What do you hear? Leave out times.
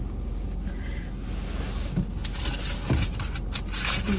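Steady low hum of a car's cabin with the engine idling, broken by a few dull thumps and rustles of someone shifting in the seat and reaching across the car.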